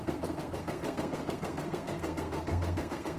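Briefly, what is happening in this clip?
CNY E900 portable embroidery machine stitching.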